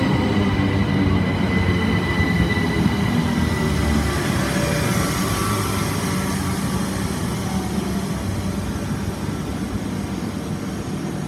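Southern Class 377 Electrostar electric multiple unit standing at the platform, its onboard equipment giving a steady low hum that gradually gets quieter.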